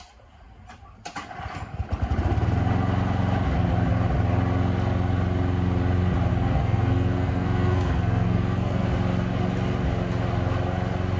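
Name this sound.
lawn mower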